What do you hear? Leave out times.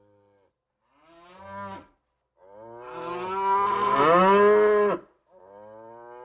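Cattle mooing.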